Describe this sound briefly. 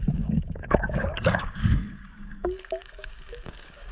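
Underwater sound picked up by a GoPro in its housing while freediving: water gurgling and sloshing against the camera.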